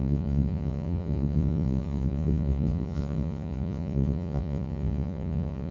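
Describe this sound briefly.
A car engine idling, heard from inside the cabin as a steady low rumble.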